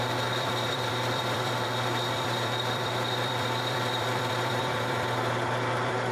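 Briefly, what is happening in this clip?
Grizzly G4003G gear-head metal lathe running under power while a boring bar takes a cut inside the backing plate's centre bore: a loud, steady machine hum.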